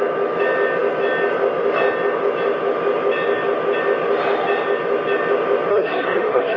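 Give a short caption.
Lionel model train running on its track: a steady motor hum with fast, even pulsing and wheel clatter.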